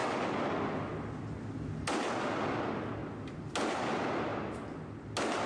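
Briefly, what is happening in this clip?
Handgun fired shot after shot in an indoor shooting range.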